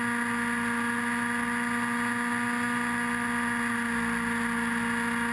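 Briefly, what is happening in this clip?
Nitro glow engine and rotors of an Align T-Rex 700N RC helicopter running at a steady high-pitched whine in flight.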